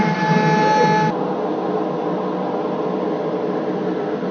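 CNC router spindle running and cutting maple, a steady high whine over a hiss. About a second in, the whine and hiss cut off suddenly, leaving a quieter, steady machine hum.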